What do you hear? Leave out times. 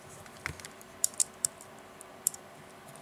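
Scattered small clicks, taps and light scrapes of hands handling an Asus Nexus 7 tablet's display panel and ribbon cables.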